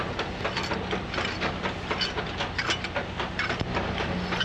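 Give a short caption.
Semi-trailer landing gear being cranked by hand: a long run of irregular clicks and clunks from the crank handle and gear.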